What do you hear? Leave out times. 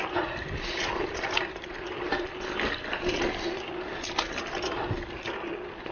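Voltbike Enduro electric mountain bike's motor whining at a steady pitch under way on a bumpy trail, with frequent rattles and knocks from the bike going over bumps.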